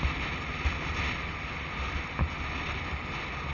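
Motorcycle riding at low speed, its engine running as a steady low rumble under wind noise on the bike-mounted microphone, with a few faint knocks.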